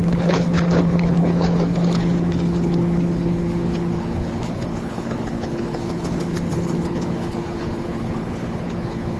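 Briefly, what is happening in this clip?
A steady low mechanical hum.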